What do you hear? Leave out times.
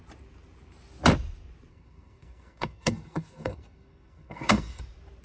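Plastic compartment lids and latches in a pickup truck's cabin being opened and closed, making about six sharp clicks and knocks.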